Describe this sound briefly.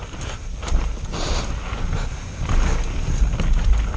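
Mountain bike descending a rough forest trail at speed, heard from a bike-mounted camera: wind rushing over the microphone with a heavy rumble, and a continuous rattle of frequent knocks and clatters as the bike runs over roots, rocks and boardwalk planks.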